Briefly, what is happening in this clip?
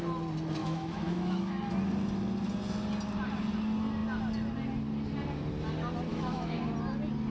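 Several autograss race cars, small hatchbacks, racing on a dirt track, their engines revving hard and overlapping. The pitch keeps climbing and dropping through gear changes and as the cars pass.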